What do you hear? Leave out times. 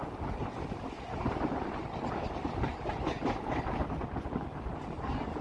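MMTS suburban electric train running along the track: a steady rumble with scattered clicks and knocks from the wheels on the rails.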